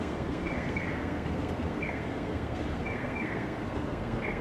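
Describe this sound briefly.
JR Central local electric train rolling away on the tracks, a steady rumble mixed with city background.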